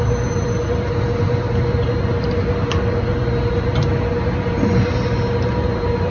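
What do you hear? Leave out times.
A steady machine drone with a constant mid-pitched tone over a low hum.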